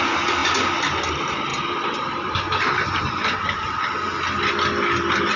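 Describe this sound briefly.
Doosan DX140 wheeled excavator at work: its diesel engine runs with a steady high whine.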